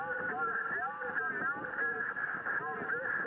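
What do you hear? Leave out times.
A distant station's voice received over the radio and heard from the Kenwood HF transceiver's speaker: continuous speech, thin and narrow-sounding with the highs cut off, over a steady band hiss.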